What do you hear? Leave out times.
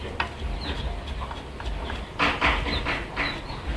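Light clicks and knocks of plastic and metal parts being handled as a grass trimmer's engine and clutch housing are fitted to its drive shaft and a bolt is threaded in.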